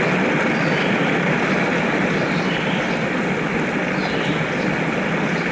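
Philips electric mini chopper running as it minces chicken, a steady noisy whir that eases slightly about one and a half seconds in.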